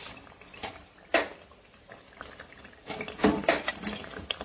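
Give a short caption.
A spatula stirring and turning chicken pieces through a wet mix of tomatoes, yogurt and spices in a nonstick pot.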